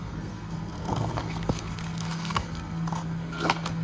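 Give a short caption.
Hands handling a cardboard box insert and pulling out a small zip-lock plastic bag.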